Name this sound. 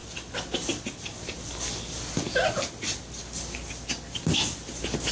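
dog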